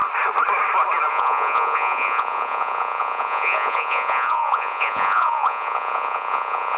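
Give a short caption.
Several voices talking over one another, thin-sounding and with no words clear.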